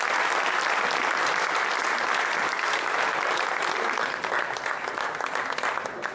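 Audience applauding, dense clapping that thins out into scattered claps near the end.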